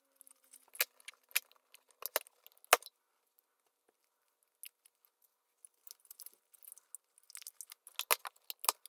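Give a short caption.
Sharp plastic clicks and crinkling foil as foil-wrapped plastic watercolour full pans are unwrapped and set into the slots of a wooden paint box, coming in irregular clusters with quiet gaps between.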